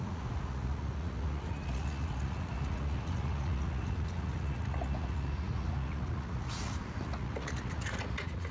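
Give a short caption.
Steady low outdoor rumble.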